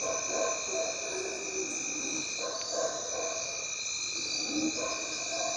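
Night chorus of insects trilling steadily on several high pitches, with faint, distant howler monkey roars coming and going underneath.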